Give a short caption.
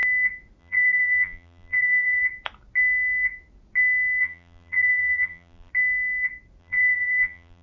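PROA7PLUS alarm panel sounding its entry-delay warning.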